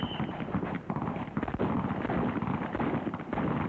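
Handgun shots fired on an outdoor range among running footsteps on dirt, with a brief high ringing tone at the very start.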